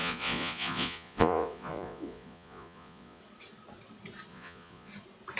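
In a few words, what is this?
brush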